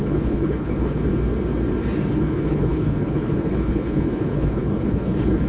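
A steady low mechanical drone with a faint hum of fixed tones over it, unchanging throughout.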